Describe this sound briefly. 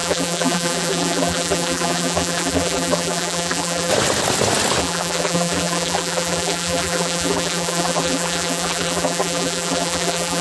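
Steady rain falling on a plastic tarp shelter overhead: an even hiss of many small drop ticks.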